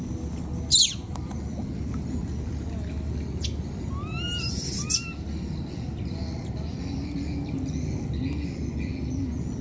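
High-pitched animal calls over a steady low outdoor rumble: a sharp, loud squeal that sweeps downward about a second in, then a short burst of shrill calls with two chirp-like rises and falls around four to five seconds in.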